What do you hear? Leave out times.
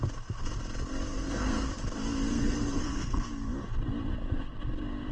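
Beta 300 RR two-stroke enduro bike engine running on the trail, its revs rising and falling as the throttle is worked, with scattered short knocks.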